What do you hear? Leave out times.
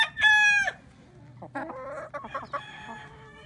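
Gamefowl roosters crowing one after another, about a dozen crows in all, some overlapping.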